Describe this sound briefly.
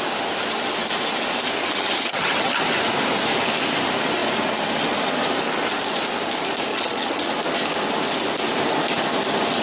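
Egg frying in oil in a nonstick frying pan.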